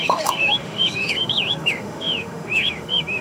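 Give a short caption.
Songbirds singing: a busy run of quick chirps and whistles, with several birds calling over each other.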